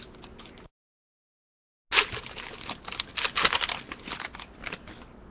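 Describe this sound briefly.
Trading cards and a foil card pack handled on a desk: crinkling wrapper and cards clicking and rustling.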